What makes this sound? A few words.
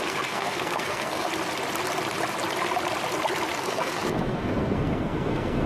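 river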